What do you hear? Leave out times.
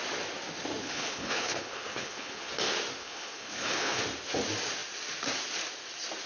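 Clear plastic bags crinkling and rustling as wicker baskets are pulled out of them and out of a cardboard box, with several sharper, louder crackles.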